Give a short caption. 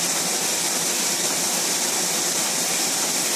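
Steady, unbroken machine hiss from a two-colour Aurelia Elite sheet-fed offset press and its equipment.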